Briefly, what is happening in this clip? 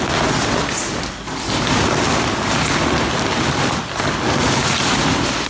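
Sailcloth of a jib rustling and crinkling as it is unrolled and pressed flat on carpet by hands and knees.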